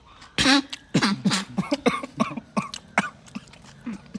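A person coughing and sputtering, choking on spicy food. One loud cough comes about half a second in, then a run of shorter coughs.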